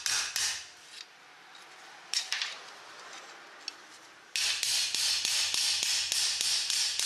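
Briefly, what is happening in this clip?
Bursts of metalworking on a steel shovel blade, knocks and scraping with short quiet gaps between them.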